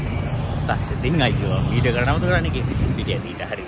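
Speech over a steady low background rumble.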